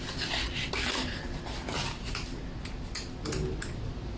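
Pages of a paper sticker book being leafed through by hand: soft rustling with a few short paper flicks.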